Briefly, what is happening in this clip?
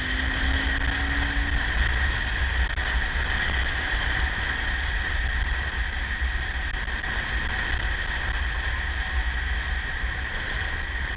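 KTM 950's LC8 V-twin motorcycle on the move, heard from the bike: a deep wind rumble with a steady high whine over it, and the engine note rising and falling faintly.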